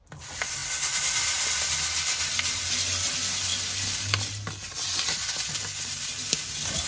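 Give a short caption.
Citric acid crystals poured from a paper packet into a stainless-steel autoclave pot.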